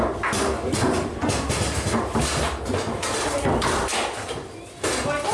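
Tornado foosball table in fast play: a rapid, irregular clatter of the hard ball cracking off the plastic players and the table walls, with rods sliding and knocking in their bearings. It eases briefly shortly before the end, then picks up again sharply.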